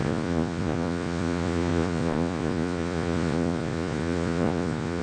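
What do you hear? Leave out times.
Motor boat's engine running steadily at cruising speed, a low even drone, with the rush of its churning wake and wind buffeting the microphone.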